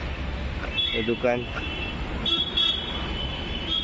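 Street traffic rumble with a vehicle horn sounding, a short toot about a second in and a longer one in the second half. A voice speaks briefly between them.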